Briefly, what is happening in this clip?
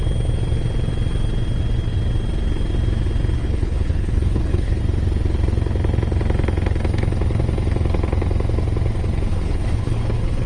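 Bell 412 helicopter in steady flight, heard from inside the cabin: a loud, constant low rotor and engine drone with a thin, steady high whine over it.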